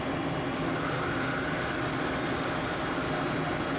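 Kitamura CNC mill powered up and running, a steady mechanical drone of its motors, pumps and fans. A faint high whine joins about a second in.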